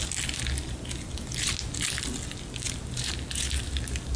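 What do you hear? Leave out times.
Clear slime packed with small plastic flower charms being squeezed, folded and stretched by hand: a run of sticky crackles and crunchy pops.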